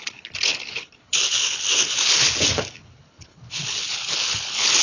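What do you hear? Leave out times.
Plastic mailing bags crinkling and rustling in bouts with short pauses as they are opened and a plush toy is pulled out.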